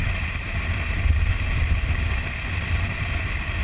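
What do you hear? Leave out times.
Toyota Tacoma pickup driving along a sandy dirt trail: a steady, loud low rumble of engine, tyres and wind, picked up by a camera on the hood.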